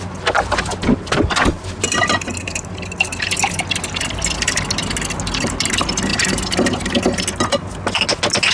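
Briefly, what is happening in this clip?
Fork beating an egg in a ceramic plate.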